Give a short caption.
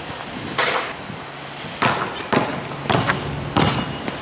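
Basketball dribbled hard on asphalt during a between-the-legs crossover drill: about fifteen sharp bounces at an uneven pace.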